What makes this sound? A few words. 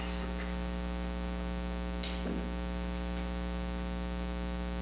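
mains hum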